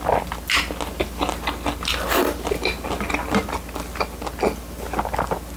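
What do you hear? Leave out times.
Close-miked eating of carbonara spaghetti.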